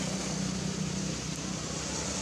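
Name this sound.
engine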